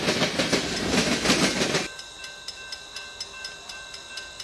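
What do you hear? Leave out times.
Tank cars of a freight train rolling past close by, wheels clacking over the rail joints with a loud rumble.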